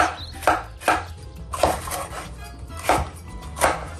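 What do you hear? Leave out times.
Chef's knife slicing bell peppers on a bamboo cutting board.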